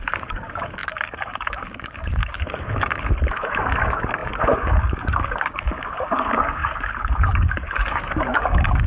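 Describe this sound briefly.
Muffled underwater sound picked up by a camera in a waterproof housing.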